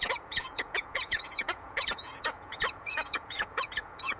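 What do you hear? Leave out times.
Peregrine falcon giving courtship calls at the nest ledge.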